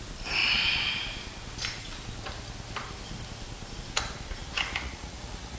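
Small parts and hand tools being handled during motorcycle wiring and hardware work. There is a brief hiss about half a second in, then about five light clicks and taps spread through the rest, over a steady low hum.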